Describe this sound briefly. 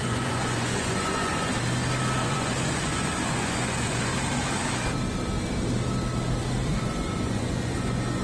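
Airport ramp noise: a steady jet-engine hiss and rumble with a turbine whine sliding slowly down in pitch, as a jetliner's engines wind down.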